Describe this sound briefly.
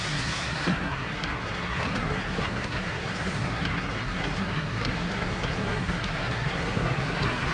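Heavy rain and the hiss of tyres through standing water, heard from inside a moving car, with a low steady engine hum underneath.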